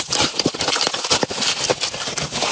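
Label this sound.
plastic wrap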